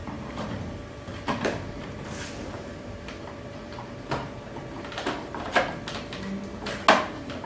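Scattered sharp knocks and light clatters, about seven of them at irregular intervals and the loudest near the end, from a chinchilla hopping about on a tiled floor and onto a plastic bathroom scale.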